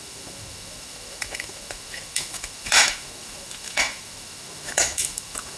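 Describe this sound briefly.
Sharp plastic clicks and snaps as a plastic pry tool levers the printed front lens insert off a Siemens A40 phone's front housing. About a dozen irregular clicks.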